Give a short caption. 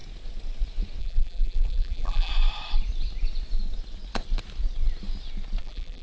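Wind rumbling and buffeting on the microphone in uneven gusts.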